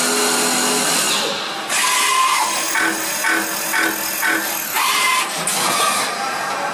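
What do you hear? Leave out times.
CXK32-series CNC lathe machining a screwdriver bit.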